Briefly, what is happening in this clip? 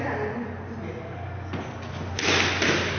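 A few thumps of a squash ball being hit with a racket and striking the court's walls and wooden floor.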